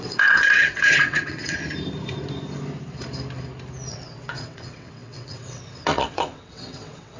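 A mixer-grinder jar is knocked and tapped against the rim of a stainless-steel bowl to empty out coarsely ground sesame seeds. It gives a couple of loud ringing clinks about half a second in, then lighter taps and rustling, and one more sharp knock about six seconds in.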